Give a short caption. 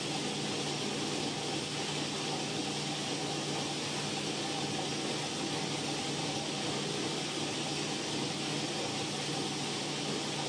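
Plastic granulator (PET bottle crusher) running steadily and loudly, chopping green PET bottles into flakes, with a steady motor hum under the grinding noise.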